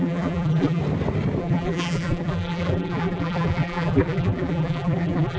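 Motorcycle riding through traffic: wind rushing over the microphone over a steady engine hum, with a short hiss about one and a half seconds in.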